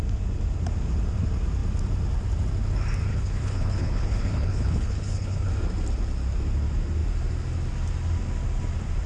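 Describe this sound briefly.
Snowstorm wind buffeting the microphone of an action camera on a moving bicycle: a loud, steady low rumble.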